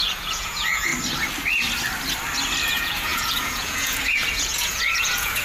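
Birds chirping in short, scattered calls over a low outdoor background hiss.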